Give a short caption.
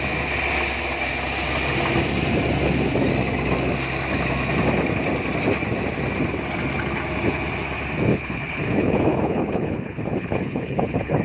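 Small crawler bulldozer's diesel engine running steadily under load with a high whine as it pushes dirt.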